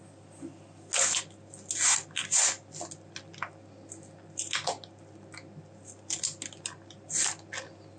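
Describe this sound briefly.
Silicone spatula working thick chocolate cake batter in a parchment-lined cake ring.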